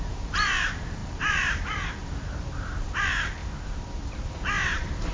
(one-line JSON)
{"title": "Luttons, UK - corvids and raptors soundscape ...", "date": "2016-12-18 08:30:00", "description": "Corvids and raptors soundscape ... bird calls ... buzzard ... peregrine ... crow ... rook ... yellowhammer ... skylark ... blackbird ... open phantom powered lavalier mics clipped to hedgerow ... background noise ...", "latitude": "54.12", "longitude": "-0.56", "altitude": "92", "timezone": "Europe/London"}